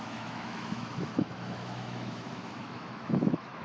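Steady outdoor background noise of wind on the microphone over a low traffic hum, with a brief low bump about one and a half seconds in and a louder one near the end.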